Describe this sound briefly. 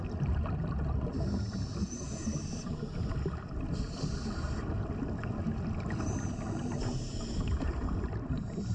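Underwater rumble of moving water and bubbles from a diver's camera.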